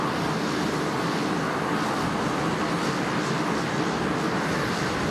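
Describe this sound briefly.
Twin Pratt & Whitney PT6A turboprop engines and propellers of a Cessna SkyCourier running steadily while the aircraft taxis: an even rushing noise with no change in level.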